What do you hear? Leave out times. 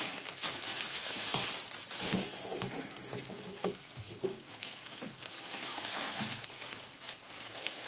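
Plastic sheeting crinkling and rustling irregularly, with sharper crackles now and then.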